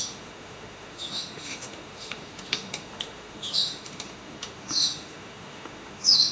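A metal spoon and fork clink and scrape lightly on a ceramic plate as rice is scooped up. Over it, bird chirps come about every second, and they are louder than the cutlery.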